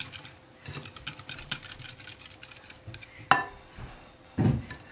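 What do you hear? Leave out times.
Small wire balloon whisk beating eggs, evaporated milk and condensed milk in a glass bowl: a steady stream of quick ticks and scrapes as the wire tines hit the glass.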